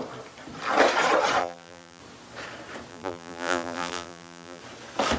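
Craft ribbon rustling and rubbing as it is pulled and handled into a bow, in a few soft swishes, with a short knock near the end.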